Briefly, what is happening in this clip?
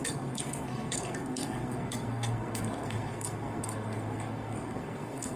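Eating at the table: a fork clicking against a bowl and chewing, heard as many scattered sharp clicks over a steady low background hum.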